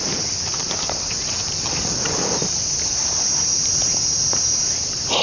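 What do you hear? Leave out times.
A steady, high-pitched chorus of insects.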